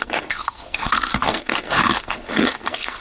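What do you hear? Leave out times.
A person chewing crunchy candy, a dense, continuous run of crisp crunches and bites, with a few louder crunches here and there.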